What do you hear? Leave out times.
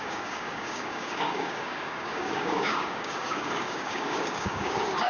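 Chocolate Labrador-mix puppies play-fighting, giving short growls and whines, with one brief sharp yelp.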